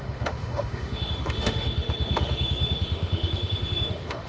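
A vehicle engine idling with a rapid, even low throb, and a few sharp knocks as a hand vegetable slicer is worked on the counter.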